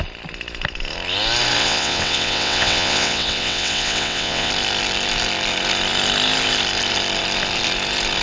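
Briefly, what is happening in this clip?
Echo two-stroke string trimmer running under throttle, its engine pitch rising and falling as it works.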